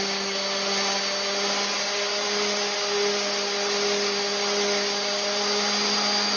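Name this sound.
power tool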